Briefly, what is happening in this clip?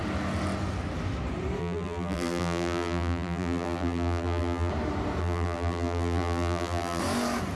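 Engines of pickup trucks racing around a dirt arena, loud and continuous, their pitch rising and falling again and again as they rev up and ease off.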